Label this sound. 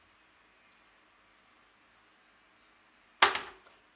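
knock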